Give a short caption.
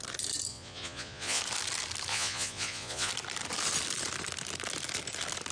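Unboxing a Lego set: the cardboard box is handled and torn open, while plastic bags of Lego pieces crinkle and the pieces inside clink.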